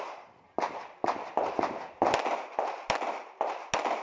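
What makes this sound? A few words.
pistol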